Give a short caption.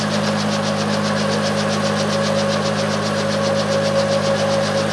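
A 1955 Hiller piston helicopter running on the ground with its main rotor turning: a steady engine drone with a whine that slowly falls in pitch.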